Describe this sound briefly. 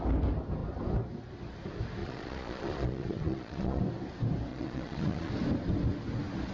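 Rain falling steadily.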